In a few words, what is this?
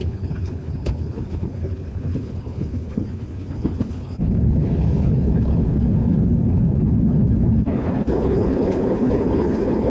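airliner cabin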